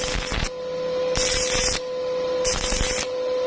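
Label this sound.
welding arc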